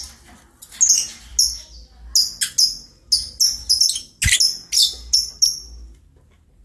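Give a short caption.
Lovebirds chirping.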